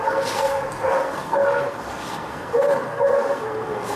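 A dog whining: several short, steady-pitched, high whines that come and go.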